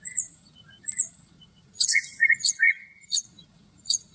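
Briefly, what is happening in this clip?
Common starling singing: a jumble of short high whistles, dry clicks and lower chirps in quick bursts separated by brief gaps.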